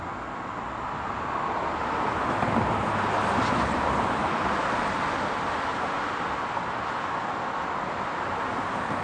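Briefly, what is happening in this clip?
Road traffic.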